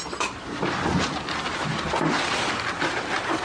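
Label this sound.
door chain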